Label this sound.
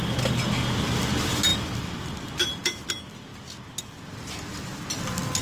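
spatula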